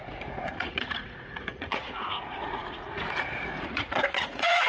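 Skateboard wheels rolling on concrete, with sharp clacks of the board's tail and wheels striking the ground. Near the end comes a quick run of clacks as a flip trick is popped and landed, followed by a brief loud burst.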